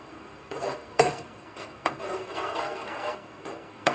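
Steel spoon scraping and knocking against a non-stick pan while stirring a thin onion-and-chilli sauce. Sharp knocks come at the start, about a second in and near the end, with rasping scrapes between them.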